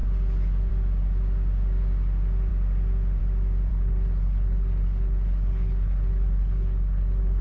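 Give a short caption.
London double-decker bus engine running steadily, a low, unchanging hum heard from inside the bus.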